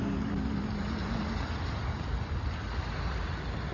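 An a cappella choir's final held note fading out in the first second and a half, followed by a steady low rumble and hiss of background noise.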